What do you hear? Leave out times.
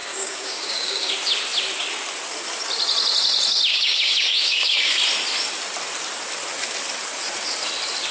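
Songbirds singing in a forest.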